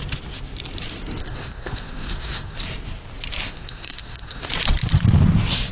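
Green hazel rod being twisted into a withy: faint crackling and creaking as its bark and fibres part without snapping, louder for a moment about five seconds in.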